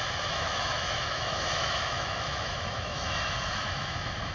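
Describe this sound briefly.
Airbus A330-200 jet engines, Rolls-Royce Trent 700 turbofans: a high whine as the aircraft rolls past.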